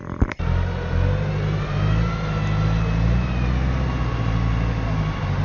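Off-road vehicle engine running steadily with a low drone and a faint whine over it. It starts abruptly about half a second in, after a few brief clicks.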